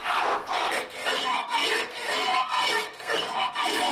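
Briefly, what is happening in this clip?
Hand file rasping back and forth across a rusty steel axe head held in a vise, in quick, even strokes, taking the surface down to bright steel.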